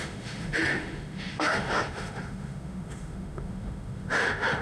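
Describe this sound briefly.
A man gasping for breath: about five short, ragged breaths at uneven intervals, with a longer pause before the last two.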